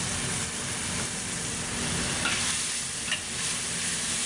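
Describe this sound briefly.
Vegetables sizzling in a hot wok while a metal ladle stirs in cornstarch slurry to thicken the sauce.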